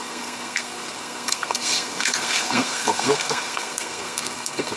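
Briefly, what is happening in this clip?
A steady faint buzzing hum.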